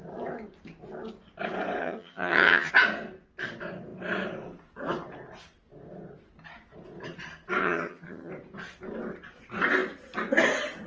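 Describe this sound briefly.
A puppy and two bigger dogs play-fighting, growling over and over with now and then a sharp bark or yip.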